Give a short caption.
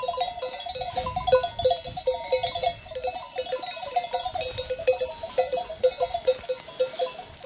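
Bells on a flock of grazing sheep clanking and jangling without pause, many bells ringing at once.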